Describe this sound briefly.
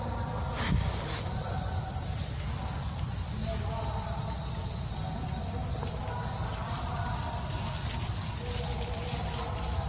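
Steady high-pitched chorus of insects droning without a break.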